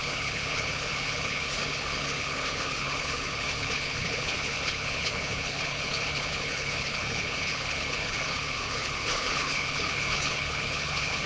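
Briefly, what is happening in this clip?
ISEKI TJV semi-crawler tractor heard from inside its cab while it drives steadily along a paved road: the engine runs evenly with a steady high whine, mixed with the running noise of the crawler tracks, which the driver finds a little worrying.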